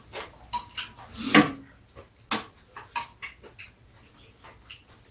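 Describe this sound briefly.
Metal spoons and chopsticks clinking and scraping against ceramic bowls during a meal of soup.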